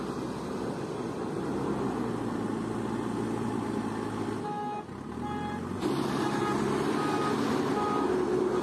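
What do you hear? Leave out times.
JCB 3DX backhoe loader's diesel engine working under load, its pitch rising and falling as the operator revs it to push and lift soil with the front bucket.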